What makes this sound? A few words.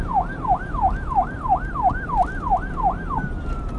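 siren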